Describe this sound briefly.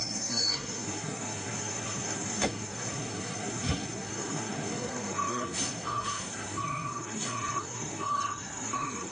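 San Francisco Fire Department pumper engine's diesel running as it drives up and turns in the street.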